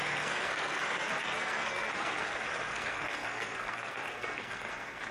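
Theatre audience applauding, the clapping slowly dying away.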